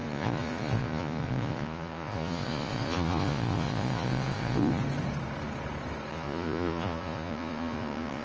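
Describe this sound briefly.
Rear-loader garbage truck's engine running with a steady hum.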